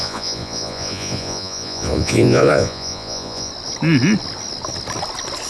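Crickets chirping in a steady, evenly pulsing trill, several pulses a second. A man's voice gives two short wordless sounds, the louder one about two seconds in and a shorter one about three and a half seconds in.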